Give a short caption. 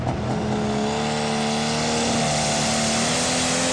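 Red International Pro Stock pulling tractor's diesel engine launching into a pull.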